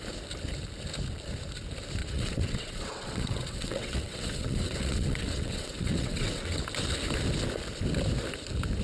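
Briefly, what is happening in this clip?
Mountain bike descending at speed: tyres rolling over wet gravel and dirt, with the bike's chain and frame rattling over bumps.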